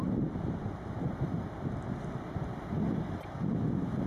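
Wind buffeting the microphone in uneven gusts, over the wash of breaking surf.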